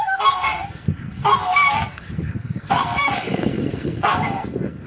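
Domestic geese honking: four loud honks, about one every second and a half. Footsteps rustle underneath in the second half.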